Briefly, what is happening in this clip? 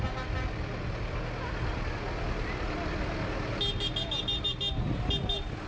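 Diesel tractor engines running steadily at low speed.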